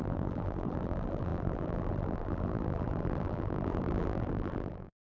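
Steady, loud, low running noise of a metro train, heard from inside the carriage. It cuts off suddenly about five seconds in.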